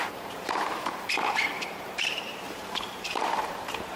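Court sounds of a tennis match: applause dies away at the start, then come single sharp knocks of a tennis ball on the hard court and a few short sneaker squeaks, about one every half second to second.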